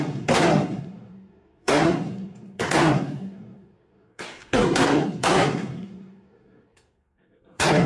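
Gunfire on a covered range firing line: about nine sharp shots, some only half a second apart, each with a long echoing tail. The shots come too fast for one bolt-action rifle, so several guns are firing.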